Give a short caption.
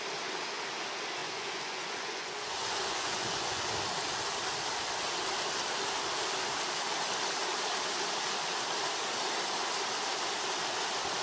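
Creek water running, a steady rushing noise.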